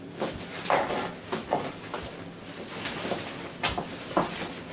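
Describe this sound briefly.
Kitchenware being handled: a run of knocks and clinks as a glass measuring jug, bowls and a kitchen scale are set down and moved on a wooden chopping board and stone worktop.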